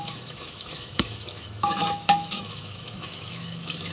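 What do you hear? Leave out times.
Spoon stirring and scraping onions, garlic, ginger and spices frying in oil inside an unglazed clay pot, knocking against the pot's wall several times, some knocks with a short ring. This is the bhunai stage, frying the masala in oil until the oil separates.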